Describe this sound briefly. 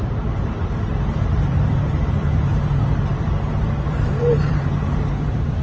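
An old pickup truck driving at highway speed, heard from inside the cab: steady engine drone and road noise.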